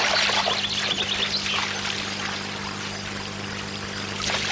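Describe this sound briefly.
Shallow stream running over rocks, with splashes from feet wading through it.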